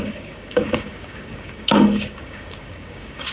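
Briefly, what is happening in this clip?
Kittens eating dry kibble from a plastic food bowl: a few sharp crunches and clicks.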